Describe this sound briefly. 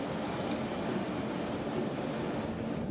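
Passenger train hauled by an electric locomotive pulling out slowly, its coaches rolling past with a steady rumble of wheels on rail.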